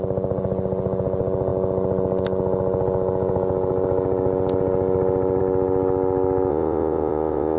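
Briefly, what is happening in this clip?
Bell 206 helicopter approaching to land: a steady rotor and turbine drone that grows louder as it comes close, its pitch easing slightly down.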